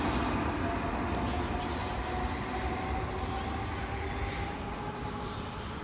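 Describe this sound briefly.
Freight train running past: a steady rumble and rail noise of the wagons rolling by.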